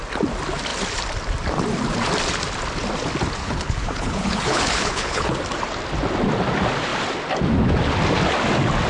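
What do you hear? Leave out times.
Rushing water of a shallow rocky river rapid around a kayak, with paddle strokes splashing and wind buffeting the microphone.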